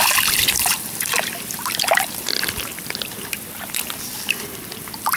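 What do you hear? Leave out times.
Water splashing and trickling in irregular bursts.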